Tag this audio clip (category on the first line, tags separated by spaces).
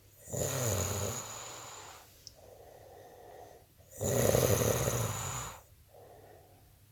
Sound effects > Human sounds and actions
nasal snoring rest male nap man snore bedroom sleeping sleep night